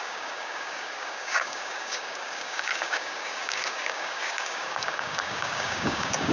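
Scattered light clicks and ticks of small electrical connector pins and hand tools being handled at an open plastic parts organiser. Soft handling rustle joins from about four and a half seconds in.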